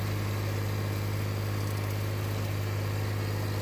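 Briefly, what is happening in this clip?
Massey Ferguson tractor engine running steadily with a constant low hum.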